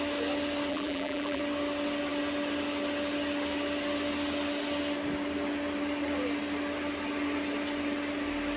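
Steady hum inside an LVS-86 tram car: one constant tone over an even noise, with no change in level.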